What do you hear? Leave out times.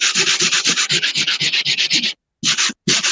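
Sanding block rubbed by hand back and forth over a ceramic tile coaster, scrubbing off the printed wording on its surface.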